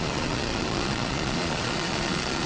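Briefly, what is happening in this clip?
Boeing 737-800's CFM56-7B jet engines at takeoff thrust, a loud, steady jet noise as the airliner rolls down the runway, lifts off and climbs away.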